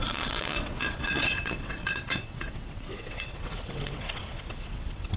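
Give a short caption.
Heavy cast-iron Dutch oven lid lifted off the pot: a rough scrape.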